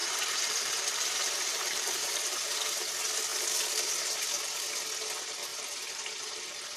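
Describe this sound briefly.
Urad dal vada batter deep-frying in hot oil in an iron kadai.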